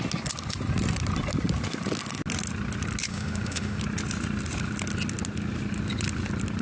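Dry twigs crackling and snapping as sticks are handled and fed into a small wood fire, a string of sharp irregular clicks. A steady low motor hum comes in about two seconds in and carries on underneath.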